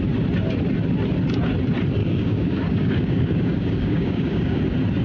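Steady low roar inside the cabin of a jet airliner in flight, engines and rushing air running evenly without change.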